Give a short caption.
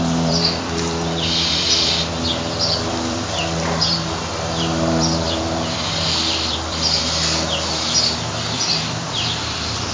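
Small birds chirping over and over.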